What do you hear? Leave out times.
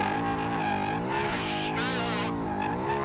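Trophy truck engine driven hard on a dirt desert course, its revs climbing and falling over and over, with a steady high whine running under it and frequent sharp clatters.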